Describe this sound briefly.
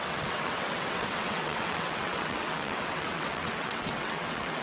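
Steady rushing of flowing water from the Brudour stream at its resurgence cave, an even hiss with no break.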